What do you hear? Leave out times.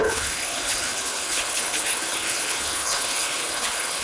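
Upright vacuum cleaner running steadily on carpet with a high motor whine.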